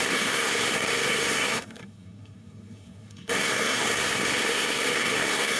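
Domestic electric sewing machine running steadily, stitching down the edge of a fabric strip. It stops for about a second and a half around one and a half seconds in, then starts again.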